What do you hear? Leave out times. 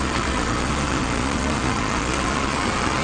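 Samsung wheeled excavator's diesel engine running steadily as it dumps a bucket of dirt into a dump truck and swings back, a continuous low engine rumble.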